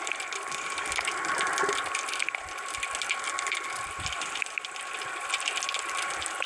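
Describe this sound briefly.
Underwater ambience picked up by a camera held underwater while snorkelling: a steady wash of water noise with frequent sharp crackling clicks, a steady thin tone and a few low thumps.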